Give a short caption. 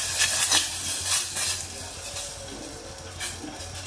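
Plastic spoon stirring a milk mixture in a steel saucepan: liquid sloshing and the spoon scraping against the pot in short strokes, over a steady low hum.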